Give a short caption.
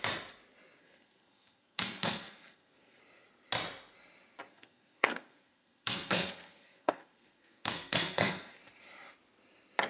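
Hammer striking a steel carpet stair tool to tuck the berber carpet edge down at the tile edge.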